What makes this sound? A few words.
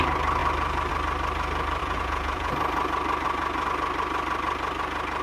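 engine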